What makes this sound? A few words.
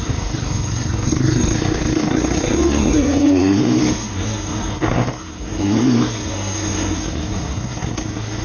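motorcycle engine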